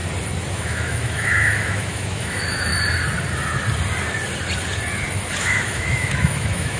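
Crows cawing, a short call every second or two, over a low steady rumble.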